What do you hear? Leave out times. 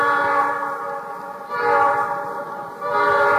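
Train horn blowing a long blast.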